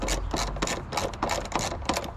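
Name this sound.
ratchet wrench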